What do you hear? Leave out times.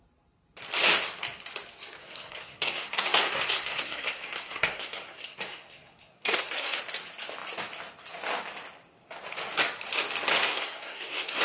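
Foil bag of dry cat food crinkling and crackling as it is handled.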